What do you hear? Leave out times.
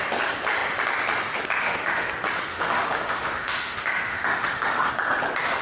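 Audience applauding: many hands clapping together in a dense, steady patter.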